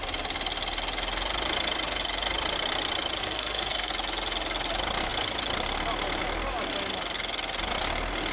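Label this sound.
skidder engine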